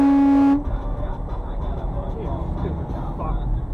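A vehicle horn sounding one long steady blast that cuts off abruptly about a second in. Then steady low road and engine rumble inside the truck cab.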